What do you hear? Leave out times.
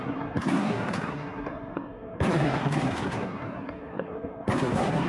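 Consumer fireworks cake firing aerial shots in sequence.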